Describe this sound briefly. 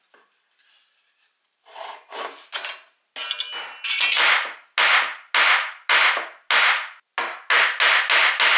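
Fine-toothed hand saw cutting into a block of pine.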